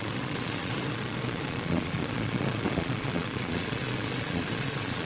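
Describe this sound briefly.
Motorcycle engine running at low, steady revs.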